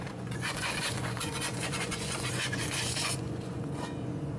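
Metal spatula scraping and clicking against a hot steel plancha plate as slices of toast are slid up and turned over, a quick run of short scrapes that stops about three and a half seconds in.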